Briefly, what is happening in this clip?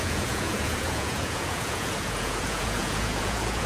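Ellerbeck, a moorland stream in full flow, rushing steadily over its bed.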